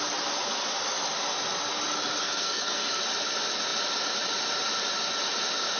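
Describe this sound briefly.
CNC stone milling machine cutting Yorkstone under a water coolant spray: a steady hissing grind from the spinning cutter and water, with a faint high whine.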